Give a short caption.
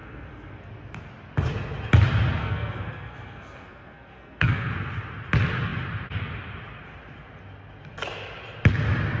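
A basketball bouncing on a hardwood gym floor, a few bounces at a time with pauses between, each bounce echoing in the large hall.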